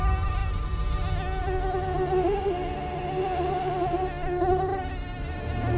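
Mosquito whining, a thin steady buzz that wavers slightly in pitch, over a low rumble.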